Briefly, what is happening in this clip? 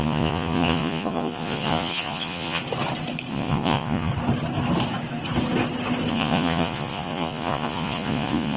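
SANY SY225 hydraulic excavator's diesel engine running under load as its bucket digs into blasted rock, with clattering and scraping of stone.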